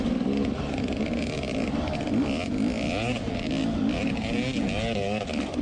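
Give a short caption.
Off-road dirt bike engine running hard and revving up and down over and over as it is ridden along trails.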